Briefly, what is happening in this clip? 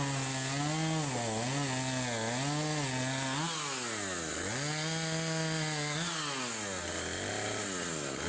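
Husqvarna two-stroke chainsaw cutting through the limbs of a downed tree.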